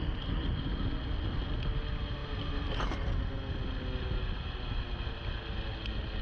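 Wind rushing over the microphone of a moving electric bike, with a steady high-pitched electric motor whine that cuts off shortly before the end. A brief bump about two and a half seconds in.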